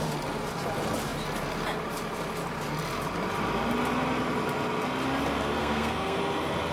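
Dennis Trident double-decker bus heard from inside the lower deck while running. Its engine and drive note rise in pitch from about halfway through as the bus gathers speed.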